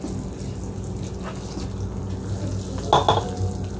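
A metal frying pan knocks twice against the rim of a ceramic serving bowl about three seconds in, two sharp clinks in quick succession, as cooked lamb tibsi is tipped out of it, over a low steady background hum.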